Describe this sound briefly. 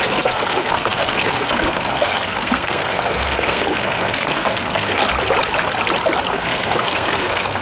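Steady trickle of running water.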